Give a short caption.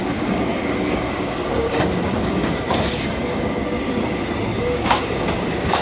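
Metre-gauge Kirnitzschtalbahn tram and its trailers passing close by, a rumble of wheels on rail that grows steadily louder.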